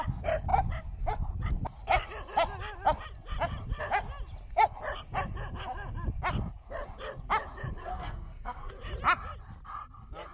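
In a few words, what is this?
dog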